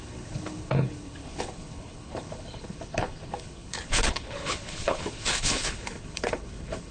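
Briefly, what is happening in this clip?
Irregular knocks, clicks and scrapes of hard plastic being handled: blue sediment-filter housings being bumped and fitted by hand, over a low rumble of camera handling.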